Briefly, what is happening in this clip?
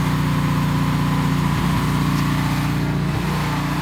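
Cub Cadet 3X 30 HD three-stage snow blower running steadily under load.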